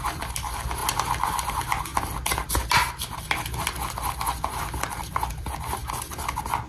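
Tint brush stirring permanent hair colour and developer in a plastic tint bowl: faint, irregular soft scrapes and clicks, with one sharper tap about three seconds in.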